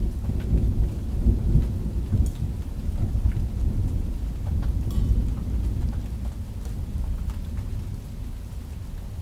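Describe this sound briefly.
Thunderstorm: steady rain with scattered drop taps.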